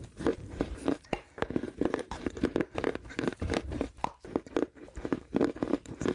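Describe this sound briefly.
Dry clay being bitten and chewed close to the microphone: a dense, fast run of crisp crunches and crackles.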